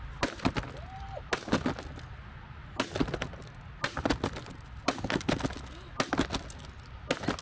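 Hammer repeatedly striking an old aluminium MacBook Pro laptop lying in its cardboard box, smashing it. There are about a dozen sharp blows, mostly in quick pairs about a second apart.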